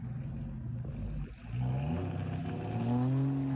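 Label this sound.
SUV engine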